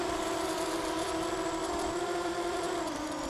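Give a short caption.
Lumenier QAV250 quadcopter's four brushless motors and propellers whining in flight, heard close from the onboard camera. The pitch rises and falls with the throttle.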